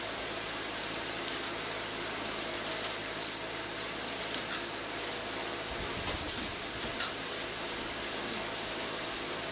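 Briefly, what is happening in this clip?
Steel wire mesh welding machine running.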